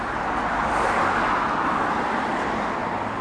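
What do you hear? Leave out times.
Road traffic: a steady stream of cars passing one after another.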